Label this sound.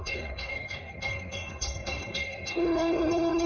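crossing bell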